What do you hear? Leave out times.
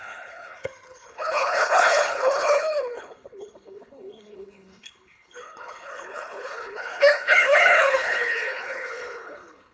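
Aseel roosters crowing again and again, about eight long crows spread through with short quiet gaps between them.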